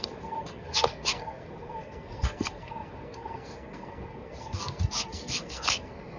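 Large steel knife slicing through peeled breadfruit on a wooden cutting board: short crisp cuts and taps of the blade on the board, in small clusters.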